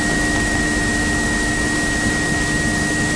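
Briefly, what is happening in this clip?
A held moment of silence in which only the steady hiss and hum of an old VHS recording and sound system is heard, with a faint high steady whine.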